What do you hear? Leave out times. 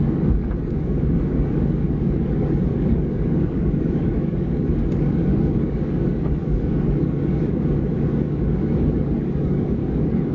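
Boeing 737-800 taxiing, heard from inside the cabin: a steady low rumble of its CFM56 engines at taxi power and its wheels rolling over the concrete, with a steady low hum under it.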